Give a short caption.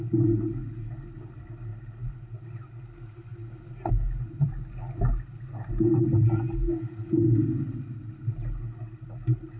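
Olson 25 sailboat under way, heard as a muffled, gusting rush of wind and water past the hull, with irregular surges and knocks throughout.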